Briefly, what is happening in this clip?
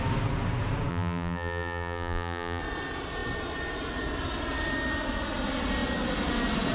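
Airliner passing close by with its engine whine falling in pitch as it goes past.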